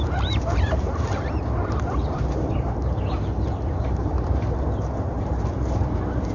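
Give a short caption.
Young guinea pigs crunching feed pellets and shuffling in hay: many small clicks and scratches.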